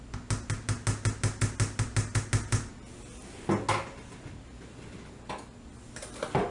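Kitchenware clattering around a plastic tub of freshly mashed potatoes: a quick, even run of about six hard taps a second for a couple of seconds, then one loud knock about three and a half seconds in and a few lighter clatters near the end.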